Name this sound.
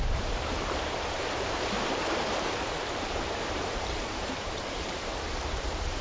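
sea waves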